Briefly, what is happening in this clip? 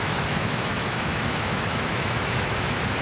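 Sea surf breaking and foaming over rock ledges: a loud, steady rush of churning water.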